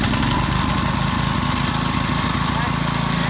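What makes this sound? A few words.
small engine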